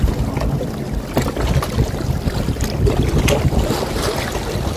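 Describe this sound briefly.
Wind buffeting the microphone over lapping lake water: a steady, gusty rushing noise with a low rumble.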